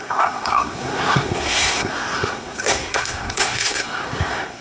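Cylinder head of a Yamaha R6 inline-four being worked loose and lifted off the cylinder studs by hand: a soft scrape about a second in, then several sharp metallic clicks and knocks around three seconds in.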